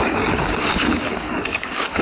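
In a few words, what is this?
water splashing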